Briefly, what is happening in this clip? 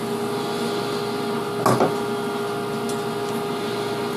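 Small motor spinning a knitting needle in a drill chuck while copper wire winds onto it as a coil, a steady hum with a rattly whirr.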